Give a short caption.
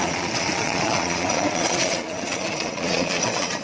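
Eicher 548 tractor's diesel engine running under load, driving a rotavator that churns through dry soil.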